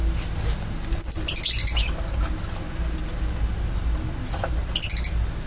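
Lovebirds calling: two short bursts of rapid, shrill chirps, the first about a second in and a shorter one about four and a half seconds in.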